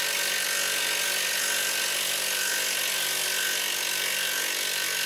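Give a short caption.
Graphite 58G018 18 V cordless impact wrench running continuously under load, its hammering mechanism driving long construction screws into a timber beam.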